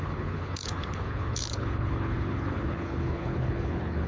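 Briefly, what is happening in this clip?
Hand ratchet clicking in runs of sharp, even clicks as a socket tightens the thermostat housing bolts onto a new water pump, the clicks thinning out over the last part.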